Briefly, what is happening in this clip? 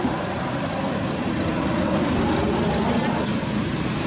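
Indistinct background voices of people talking over a steady outdoor rumble.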